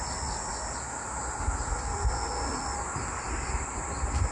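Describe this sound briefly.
Insects chirping in a steady chorus: a continuous high trill, with a pulsing chirp just below it. A few soft low thumps come and go.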